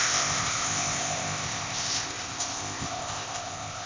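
Steady vehicle noise with a faint hum, slowly fading, broken by two brief high-pitched sounds, one about two seconds in and one at the end.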